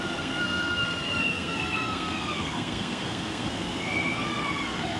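Waterfall pouring and splashing onto a person standing beneath it, a steady rushing noise. Over it, two long high-pitched held tones: the first sinks slightly and drops away about two and a half seconds in, the second begins about a second later.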